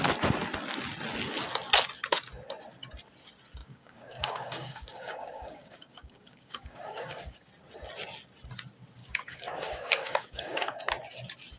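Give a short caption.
Pokémon trading cards being handled and flipped through by hand: quiet rustling and sliding of card on card, with many small clicks.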